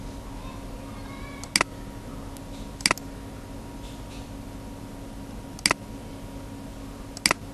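Five sharp computer mouse button clicks, spaced irregularly, over a faint steady hum.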